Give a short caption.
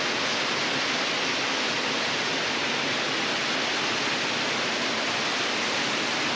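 Small waterfall cascading down a rocky stream, a steady loud rush of water.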